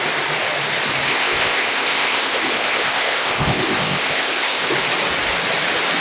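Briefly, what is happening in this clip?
Shallow creek water running over flat sandstone slabs and small rocky drops: a steady, even rush of flowing water.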